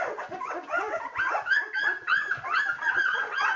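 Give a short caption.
A litter of ten-day-old Labradoodle puppies squeaking and whimpering, with many short, high-pitched calls overlapping without pause.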